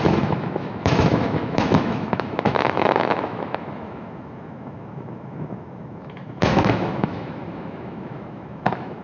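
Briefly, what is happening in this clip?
Aerial firework shells bursting one after another, about twenty sharp bangs at uneven intervals, each trailing off in a long rumbling tail.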